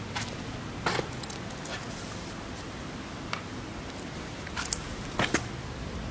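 A handful of short, scattered clicks and taps over a steady faint hiss, the loudest few coming close together near the end.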